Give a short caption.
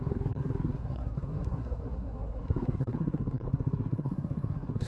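Motorcycle engine running steadily while riding, with fast, even exhaust pulses.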